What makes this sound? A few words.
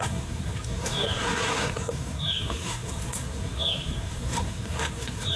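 knife, bird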